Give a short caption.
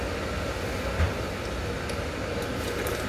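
Steady low rumble of background noise.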